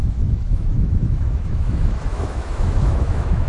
Sea soundscape, somewhere near Ancona, Italy.
Recorded with Zoom H6, xy capsule
ancona, beach, coast, field-recording, italy, marche, sea, seaside, shore, shoreline, soundscape, stones, water, waves